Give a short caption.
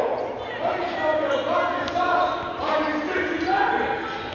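Gym sound during a basketball game: a basketball bouncing on the hardwood court amid voices echoing in the hall.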